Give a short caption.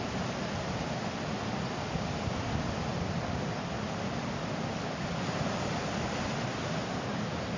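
Atlantic surf breaking on a beach: a steady rush of waves, with wind on the microphone.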